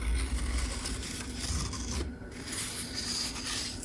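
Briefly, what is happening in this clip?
Tape being peeled off the edge of watercolor paper in several slow pulls, with the paper rustling and scraping against the table.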